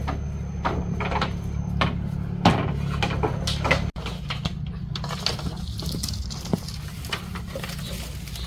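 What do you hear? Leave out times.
Irregular knocks and clicks.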